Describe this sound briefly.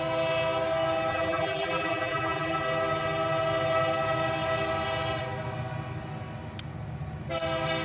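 Air horn of an approaching GP40-series diesel locomotive sounding for a grade crossing.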